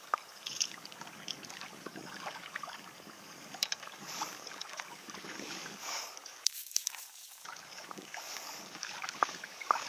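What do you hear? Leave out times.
Close handling noise from an angler working a fishing rod and a landed bass on a rocky bank: scattered clicks, knocks and rustling over a steady hiss.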